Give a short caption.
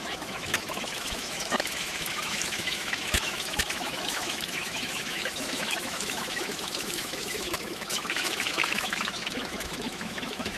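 Battered pieces deep-frying in a pot of hot oil: a steady sizzle with many small crackles and pops.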